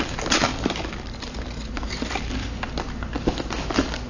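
Rustling and a few light clicks as a leather shoulder bag with a metal chain strap is slung onto a shoulder and adjusted, with the sharpest clicks about half a second in and near the end.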